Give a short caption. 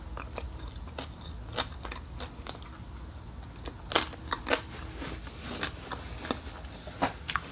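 Person chewing crispy lechon skin (roast pig skin) close to the microphone.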